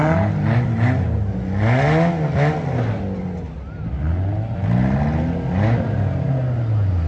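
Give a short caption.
Several 1990s-and-newer compact cars' engines revving up and down repeatedly, overlapping, as the cars accelerate and back up to ram each other in a demolition derby, with occasional sharp bangs of car-body impacts.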